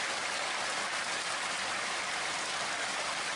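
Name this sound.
rain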